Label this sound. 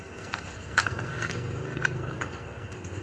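scissors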